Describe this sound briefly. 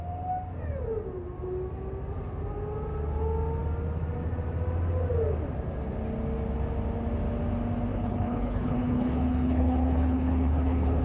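Scania L94UB bus with its engine running and a steady hum.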